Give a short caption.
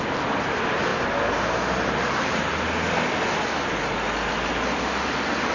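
Freight train's goods wagons rolling past.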